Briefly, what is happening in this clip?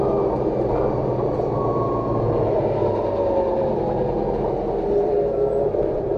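Inside a LiAZ 5292.67 city bus: the engine idles steadily.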